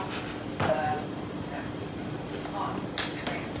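Two light clicks of a spoon against a feeding bowl, about a second in and near the end, with brief soft voice sounds and a steady low hum in the room.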